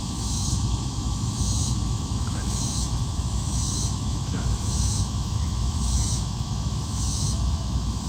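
A chorus of insects: a high buzzing hiss that swells and fades about once a second.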